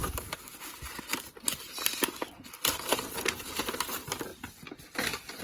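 White paper mail envelope being pulled open and handled: irregular paper rustling and crinkling.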